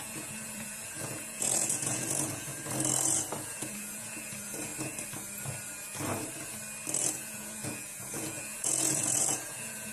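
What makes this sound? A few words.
hand mixer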